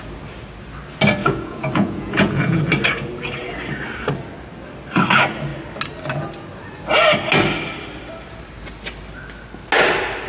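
Steel parts of a dicing machine clinking, knocking and scraping as they are handled and fitted onto the machine's shaft, in several short bursts with the sharpest clanks about seven and a half and nine and a half seconds in.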